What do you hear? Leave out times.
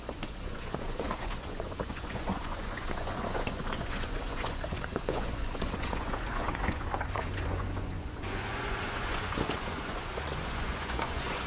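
Off-road vehicle engine running under a steady hiss of noise, with scattered clicks and knocks.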